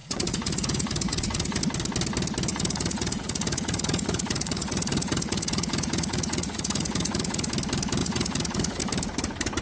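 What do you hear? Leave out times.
Aircraft engine running with a fast, even firing beat.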